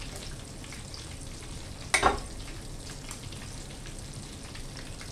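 Diced potatoes with parsley sizzling and crackling in oil in a non-stick frying pan, with a metal spoon stirring at first. A single loud clink about one and a half seconds in, as the spoon is set down.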